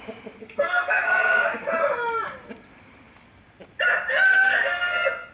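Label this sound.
rooster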